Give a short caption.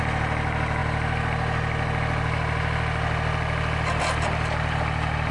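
Engine of a YBM-3000 tracked solar pile driver running steadily at idle.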